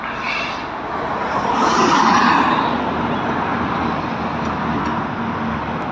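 Street traffic noise, with a vehicle passing close by: its noise rises to a peak about one and a half seconds in and then eases back into a steady traffic hum.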